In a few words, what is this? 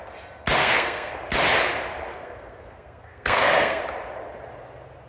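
shotgun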